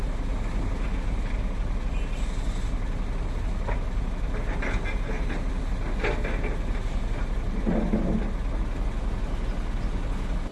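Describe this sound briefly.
Komatsu PC210 hydraulic excavator's diesel engine running steadily while it loads soil into a dump truck, with a few clunks and clatters of the bucket and falling dirt.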